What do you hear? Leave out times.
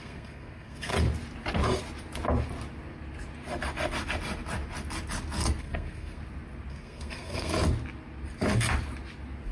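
Kitchen knife working a fish on a wooden cutting board: an irregular run of scraping, rasping strokes broken by sharper knocks of the blade on the board.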